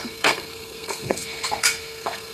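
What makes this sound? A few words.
craft supplies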